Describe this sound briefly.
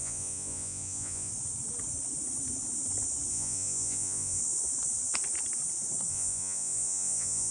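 Steady high-pitched insect chorus, with a walker's footsteps on a dirt-and-gravel trail and a low rumble underneath.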